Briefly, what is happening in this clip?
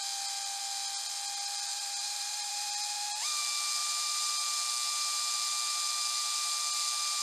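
Small electric drill with a 1.6 mm bit drilling into a brass G-gauge rail.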